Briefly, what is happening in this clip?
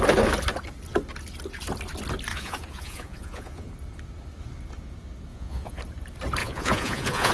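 Jack Russell terrier digging at the water with its front paws in a shallow plastic kiddie pool, splashing it about. The splashing comes in three bouts.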